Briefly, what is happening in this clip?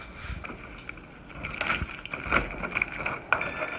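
Irregular metal clicks and rattles from a lever-style door handle's lock as it is worked by hand. The interior lock is faulty and will not catch.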